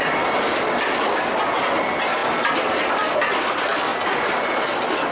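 Chain conveyors of an induction forging line running: a steady metallic rattle and clatter of chain links over sprockets, with many small clicks.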